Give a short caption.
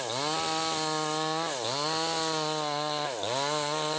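Two-stroke chainsaw at full throttle ripping lengthwise through a jackfruit log.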